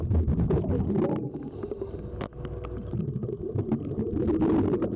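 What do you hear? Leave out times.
Underwater sound of a diver breathing through a regulator.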